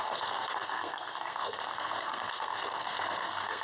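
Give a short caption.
Water leaking through a sagging, water-damaged plaster ceiling and falling in thin streams, splattering onto the floor below in a steady dense patter. The residents take it for water from the upstairs neighbours' shower.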